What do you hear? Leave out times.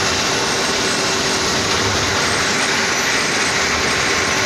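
Plastic extrusion-coating lamination line running: a steady, loud industrial machine noise with a constant hum tone.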